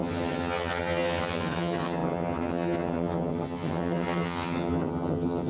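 Paramotor's small engine and propeller buzzing overhead, its note wavering up and down in pitch about half a second in, over rough wind noise on the microphone.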